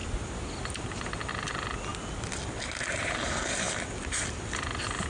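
Eating sounds from sucking and biting meat out of cooked crab claws: scattered clicks of shell and a noisy slurp from about two and a half to four seconds in. A faint rapid trill sounds in the background about half a second in.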